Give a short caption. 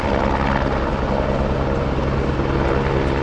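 Helicopter's rotor and engine running loud and steady as it picks up water from the reservoir.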